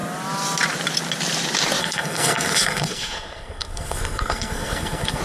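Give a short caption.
Shotgun fire from a duck blind.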